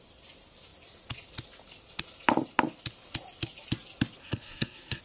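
Stone pestle pounding peeled garlic cloves on a grinding stone: a run of sharp knocks starting about a second in, settling to about three strikes a second, with a few harder blows among them.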